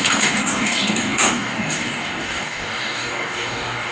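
Elevator car push button pressed with soft clicks, then a single sharp metallic click about one and a half seconds in, followed by the faint steady hum of the cab.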